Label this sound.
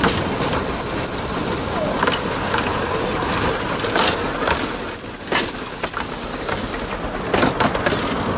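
train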